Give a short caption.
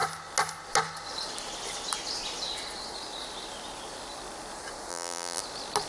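Hammer blows driving nails into wood.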